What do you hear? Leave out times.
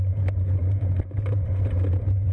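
Bicycle rolling over brick pavers, picked up through a seat-post-mounted camera as a loud, steady low rumble with constant rapid rattling clicks.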